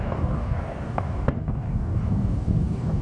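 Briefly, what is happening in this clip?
Fireworks going off.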